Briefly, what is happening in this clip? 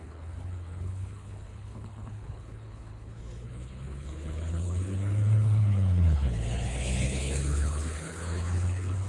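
Road traffic passing close by.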